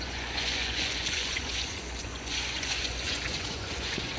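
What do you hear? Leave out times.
Water sloshing and dripping as people wading waist-deep lift and handle a fishing net, with a few faint splashes and clicks over a steady low rumble.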